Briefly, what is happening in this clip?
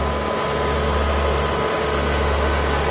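Steady low engine drone of a light-decorated farm machine driving slowly past close by, with a constant hum over it.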